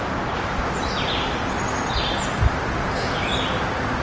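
Outdoor ambience: a songbird giving short, high, downward-sliding chirps about once a second over a faint steady hiss. There is a soft low thump about two-thirds of the way through.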